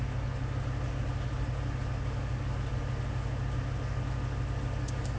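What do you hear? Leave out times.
Steady low hum with an even hiss behind it, unchanging throughout.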